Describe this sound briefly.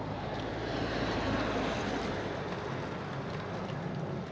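An SUV passing close by on a narrow lane.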